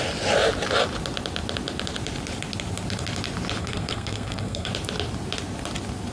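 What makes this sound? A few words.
face mask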